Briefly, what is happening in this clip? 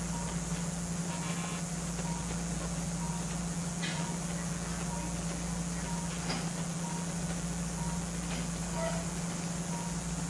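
Operating-room background.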